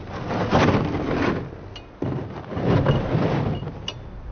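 A hard plastic pull sled being handled on snow: knocks and scrapes as it is lowered and shifted into place, with a few brief high squeaks.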